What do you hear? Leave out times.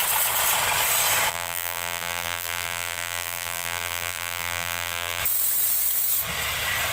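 Wood lathe running while a hand-held turning tool cuts the outside of a spinning wooden bowl: a steady hissing scrape of shavings coming off over the low hum of the lathe, with brief pauses in the cut.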